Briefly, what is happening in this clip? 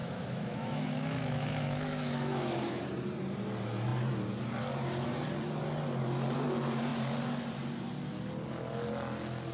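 Dirt-track stock car engines running hard around the oval, the pitch rising and falling as the cars accelerate down the straights and back off into the turns, with several louder swells as cars pass close by.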